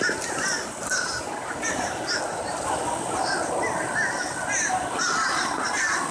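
Several birds calling overhead, many short calls overlapping one another.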